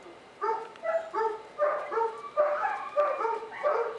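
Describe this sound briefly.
Weimaraner puppy barking.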